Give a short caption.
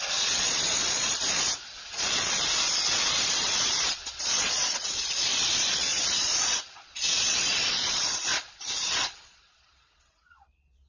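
A chisel cutting a wooden handle blank spinning on a manual wood lathe.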